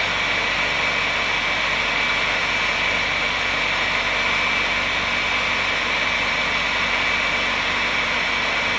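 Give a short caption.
Heat gun blowing steadily, a constant rush of hot air with a thin, steady high whine over it, while it melts a plastic welding rod into a crack in a polyethylene kayak hull.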